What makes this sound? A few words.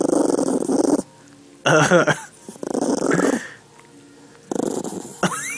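cat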